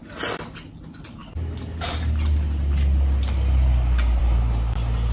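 Cooked crab and shrimp shells being cracked and peeled by hand, a scatter of small clicks and crackles with a louder crack about half a second in. A steady low hum comes in about one and a half seconds in.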